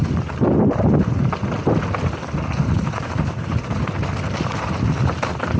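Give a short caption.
Mountain bike riding fast down a dirt trail covered in dry leaves.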